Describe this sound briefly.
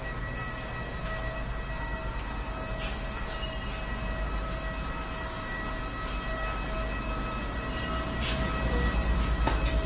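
Steady rumble and high, even whine of a parked Airbus A320 and its gate machinery, heard from the boarding bridge.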